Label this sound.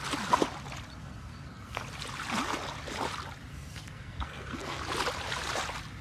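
water splashing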